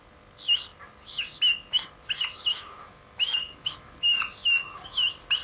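Marker squeaking on a whiteboard during handwriting: a run of short, high squeaks and scratches, one per pen stroke, many holding a brief steady pitch.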